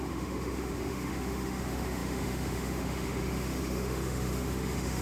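Mahindra 595 DI Turbo tractor's diesel engine running steadily under load, driving a rotavator through soft field soil. The tractor is fitted with a quiet silencer, and the sound grows a little louder toward the end.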